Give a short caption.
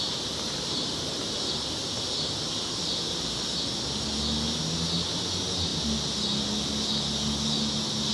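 Steady chorus of insects, a continuous high-pitched trill that never lets up, over a faint low hum.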